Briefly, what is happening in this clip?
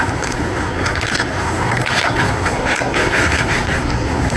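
Cracked roasted coffee beans being worked by hand in a metal frying pan: scattered small crunches and clicks of bean pieces against the metal, irregular throughout.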